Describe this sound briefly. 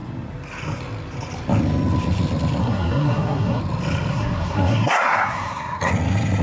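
Two corgis squabbling: repeated sharp barks between long stretches of low, continuous growling.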